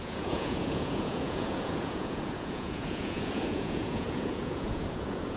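Surf washing onto the shore, a steady rushing of waves that swells a little about half a second in.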